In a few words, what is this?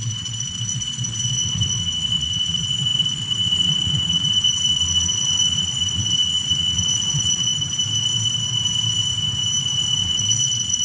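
altar bell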